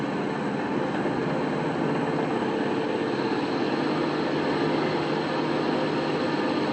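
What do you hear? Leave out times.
Vintage 1950s pillar drill, its motor run from a VFD, running steadily while its twist drill bores into a block of steel held in a vise.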